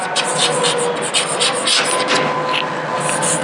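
Chalk writing on a chalkboard: a quick run of faint, irregular scratches and taps as the strokes of a word are written.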